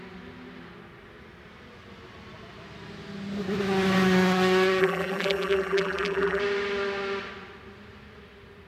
british superbikes 2002 ... 125 qualifying ... one point stereo to minidisk ...